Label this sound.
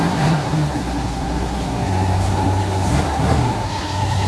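car engine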